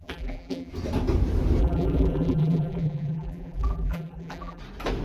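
Kone Monospace elevator's automatic sliding doors running, with a low motor hum and clattering. Two short beeps come about three and a half seconds in as a floor button is pressed, and the door noise picks up again just after.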